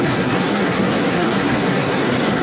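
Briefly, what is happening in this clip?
Single-engine propeller airplane's engine and propeller droning steadily, heard from inside the cockpit with rushing airflow noise, during the descent on approach to landing.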